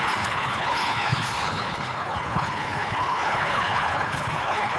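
Volleyballs being struck and bouncing, short sharp thuds scattered over a steady din of crowd chatter echoing in a large hall during a rally.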